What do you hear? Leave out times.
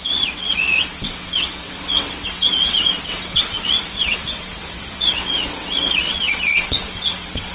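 Dry-erase marker squeaking on a whiteboard as handwriting is written.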